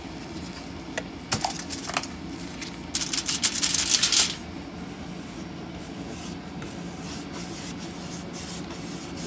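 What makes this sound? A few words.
paint brush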